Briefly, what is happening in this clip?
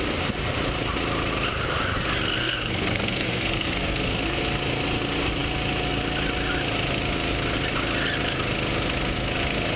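A racing kart's small engine heard onboard, running hard, its pitch climbing on the straights and dropping off into the corners several times. A steady rush of wind and road noise runs under it.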